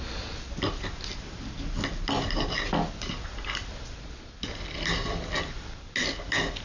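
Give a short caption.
Clinking and scraping of tableware in about six short bouts, each a sharp clatter with a brief ring.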